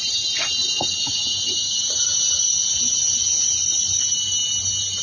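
Insects shrilling steadily in a high, even buzz, with a rustle of dry leaves near the end.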